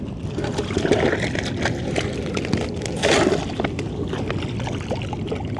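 Water splashing and trickling, with two louder splashes about one and three seconds in and scattered light clicks and knocks, as a hooked fish is brought out of the water.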